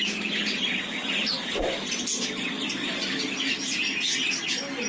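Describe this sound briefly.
Many caged birds chirping and squawking together, a dense, continuous chatter with parrots among them.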